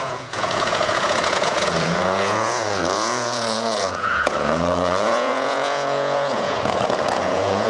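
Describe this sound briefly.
Rally car engines running at full throttle, the pitch climbing through each gear and dropping sharply at shifts and lifts.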